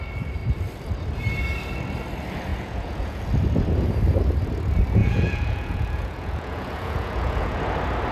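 Outdoor street ambience: wind gusting on the phone microphone over traffic noise, with a few brief high tones. A vehicle's hiss builds near the end.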